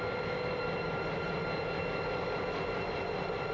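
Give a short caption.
Two Pacific National 81 class diesel-electric locomotives, EMD two-stroke V16 engines, approaching and drawing level at the head of a train of empty grain hoppers. The engine sound grows steadily louder, with a steady high whine held over it.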